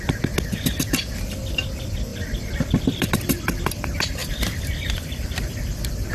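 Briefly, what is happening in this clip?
Large knife cutting and tapping bamboo sticks.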